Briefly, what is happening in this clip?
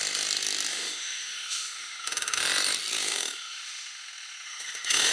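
Handheld electric demolition hammer breaking up a concrete floor, its motor running in three bursts with short pauses between.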